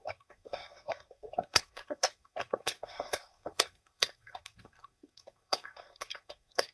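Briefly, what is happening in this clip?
A person chewing fried puri bread, a quick run of short sharp clicks and small crunches from the mouth.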